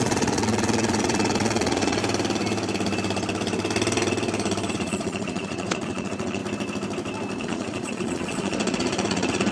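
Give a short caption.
ATV engines idling steadily: an Arctic Cat 700 Diesel and a Suzuki King Quad 750.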